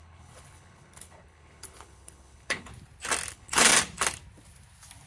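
Cordless impact wrench with a half-inch socket hammering in several short bursts, the longest and loudest about three and a half seconds in, as it backs out bolts holding an access panel.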